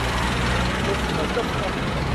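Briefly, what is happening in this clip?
A motor vehicle engine running close by: a steady low hum under an even hiss of street noise.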